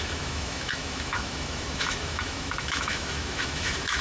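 Light, scattered clicks and taps of hard plastic being handled: a plastic model-kit fuselage turned in the hands and a glue bottle on the cutting mat. A louder cluster of clicks with a dull knock comes near the end.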